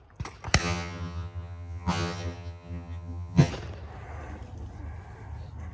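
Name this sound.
shotgun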